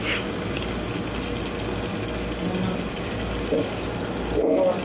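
Steady low hiss of a tomato-based chicken stew simmering in a steel pot on a gas stove, with a brief louder knock near the end as fried potato slices are added.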